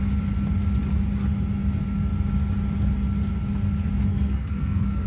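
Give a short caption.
Steady low mechanical hum over a constant rumble, with faint high steady tones, as of an engine or large air-handling machinery running.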